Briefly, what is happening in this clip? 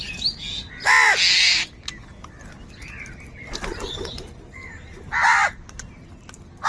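A flock of house crows cawing on and off, with harsh calls coming in clusters.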